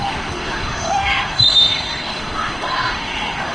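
Indistinct voices of players and spectators in a large indoor arena, faint under the broadcast. About one and a half seconds in there is a short, high whistle.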